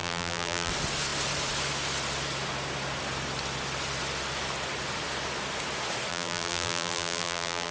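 A steady, even hiss of noise with a low hum beneath it for the first half or so. It starts suddenly and cuts off suddenly.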